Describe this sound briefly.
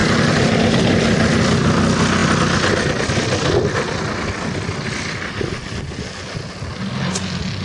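Engine and propeller of a 33% scale Krill Su-29 RC aerobatic model plane in flight, its note sliding up and down as it manoeuvres.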